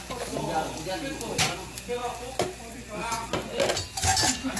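A spoon clinking against dishes and a metal seasoning container: about half a dozen sharp clinks, the loudest about four seconds in, as ground seasoning is spooned onto a bowl of soup.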